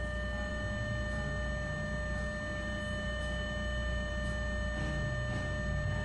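A steady, high electrical whine of several pure tones over a low hum, with a few faint ticks.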